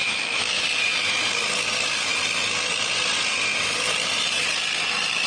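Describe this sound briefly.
Electric abrasive rail-cutting machine's cut-off disc grinding steadily through a steel railway rail: a continuous high screech whose pitch wavers slightly as the disc bites.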